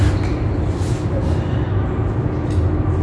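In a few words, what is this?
machinery hum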